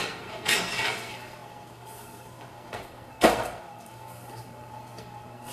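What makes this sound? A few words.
oven door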